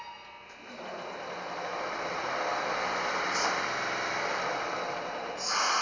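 Electric-locomotive running sound from the sound decoder of a Märklin/Trix H0 model of the DB class 151: a steady mechanical whirring that builds up about a second in and grows louder and brighter near the end.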